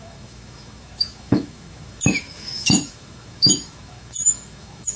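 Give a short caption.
Hot wood-burning pen tip burning into a pine round, the sap in the wood popping and crackling as it flares up: a dozen or so sharp pops at irregular intervals, many with a brief high chirp.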